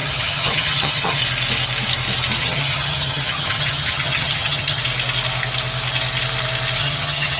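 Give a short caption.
Chicken and pineapple skewer sizzling on the hot plate of an electric contact grill: a steady hiss with small scattered crackles, over a steady low hum.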